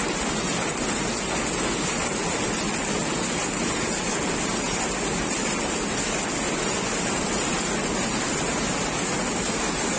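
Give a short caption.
Rapier weaving loom running at speed: loud, steady, dense mechanical noise without a break.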